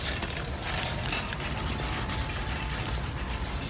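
Handbag, its price tag and hardware handled close to the microphone: a quick, irregular run of clicks and rustles over a steady low background hum.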